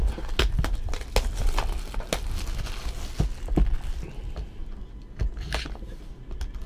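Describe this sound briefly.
Clear plastic shrink-wrap being torn and crinkled off a cardboard trading-card box, a string of irregular crackles and small clicks, with the box being handled.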